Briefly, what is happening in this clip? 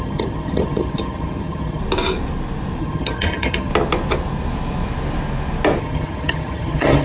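Light metallic clicks and ticks of a screwdriver working the screws that hold a circuit board in a sheet-metal enclosure.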